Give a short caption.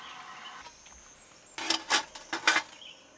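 Insects chirping steadily in a high, even drone, with scattered short chirps.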